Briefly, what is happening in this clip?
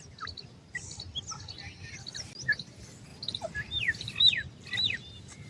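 Young grey francolins chirping as they forage: a dense, constant scatter of short, high chirps and peeps from several birds.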